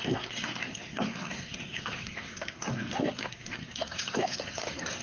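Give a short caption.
A litter of eight-week-old golden retriever puppies scuffling, sniffing and mouthing at things: faint scattered scratches and clicks.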